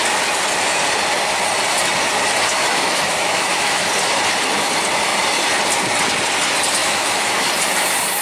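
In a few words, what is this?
freight train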